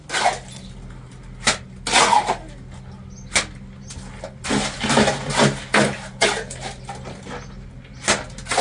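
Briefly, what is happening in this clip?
Irregular clinks, taps and scrapes of a mason's hand tools working cement, mostly short and sharp with a few longer scrapes, over a low steady hum.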